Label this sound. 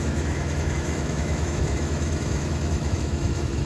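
tractor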